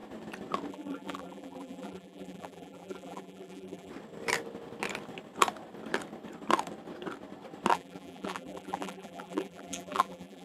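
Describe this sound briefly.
Dry raw Rojolele rice grains being chewed: irregular crisp crunches.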